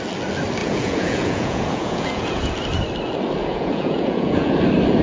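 Spinning fishing reel cranked close to the microphone: a steady mechanical whir as the line is wound in, growing slightly louder, with surf behind it.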